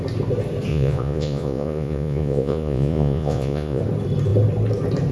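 Mutton gravy, with water just added, bubbling steadily in an open pressure cooker on the stove: a rough, low churning with a few faint clicks.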